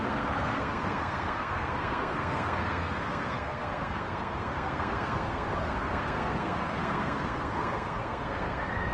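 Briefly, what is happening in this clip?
Boeing 747-400F freighter on final approach, its four jet engines making a steady roar.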